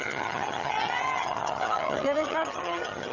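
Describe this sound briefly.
Overlapping voices of a street parade crowd, people talking and calling out over one another.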